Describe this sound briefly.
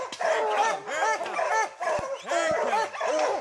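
A pack of bear hounds baying treed, many voices overlapping without a break: the sign that the bear is up the tree.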